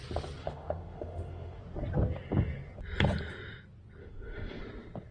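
Scattered clicks, knocks and rustling as the hydraulic pilot filter bowl of a Kubota KX080 excavator is unscrewed by hand over a rag, with a faint low hum underneath.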